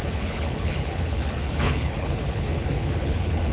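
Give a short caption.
Passenger train of a State Railway of Thailand rapid service running steadily on an elevated track, heard from an open window of a carriage. The wheels on the rails make a continuous low rumble.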